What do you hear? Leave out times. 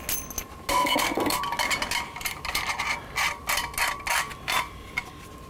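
Small metal clinks and taps, coming in clusters, as a steel conduit fitting and locknut are handled and fitted to a steel electrical box. A faint steady tone runs underneath.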